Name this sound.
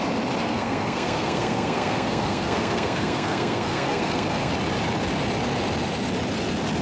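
freight train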